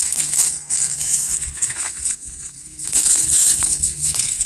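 Longan tree leaves and branches rustling and crackling as a hand works through them, with three sharp snaps or clicks spread through.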